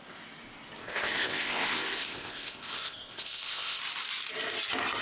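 Aluminium foil and used paper towels being crumpled up by hand: a loud, dense crinkling that starts about half a second in.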